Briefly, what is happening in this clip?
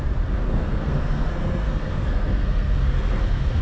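A car driving slowly on snow-covered streets: a steady low rumble of engine and tyres on packed snow.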